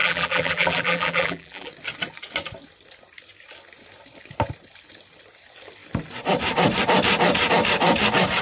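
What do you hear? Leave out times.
Rapid rasping strokes of a hand tool working bamboo, in two bursts.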